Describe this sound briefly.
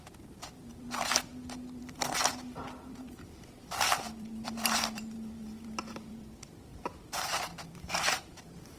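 Plastic shape-mod 3x3 puzzle cube being turned by hand: irregular clicks and clacks as its layers are twisted and snap into place. A faint low hum comes and goes behind it.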